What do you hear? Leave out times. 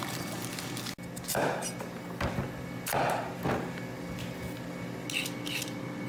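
A cleaver chops through a white radish onto a wooden chopping board.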